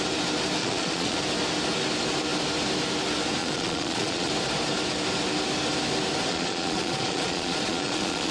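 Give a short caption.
Steady mechanical drone of distillery machinery in a still house: an even rushing noise with a few constant hum tones running through it, unchanging throughout.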